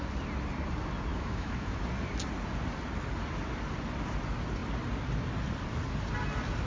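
Steady road traffic noise from passing cars, with a few brief ticks.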